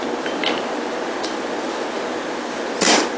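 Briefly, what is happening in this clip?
Glass perfume bottles being set down into a wicker basket, clinking against the other bottles.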